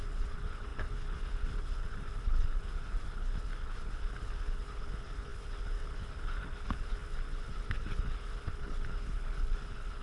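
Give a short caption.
Wind buffeting the camera's microphone in an uneven low rumble, over a steady background hum.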